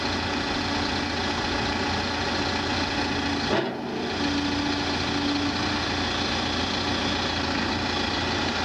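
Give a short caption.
2013 Terex TLB840 backhoe loader's diesel engine running as the machine manoeuvres.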